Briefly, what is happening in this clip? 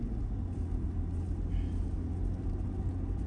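Car cabin road noise.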